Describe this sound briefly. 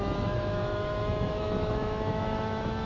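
Spec MX-5 race car's four-cylinder engine accelerating through the gears: its pitch climbs slowly and steadily.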